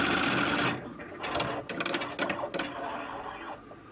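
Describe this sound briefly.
Melco Bravo multi-needle commercial embroidery machine stitching an outline through a doubled fabric square.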